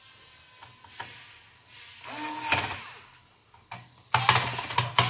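Handheld electric screwdriver running in short bursts as it drives the screws of a screw terminal block on an amplifier board: one run about two seconds in, then several quick runs in the last second or so, with small clicks between them.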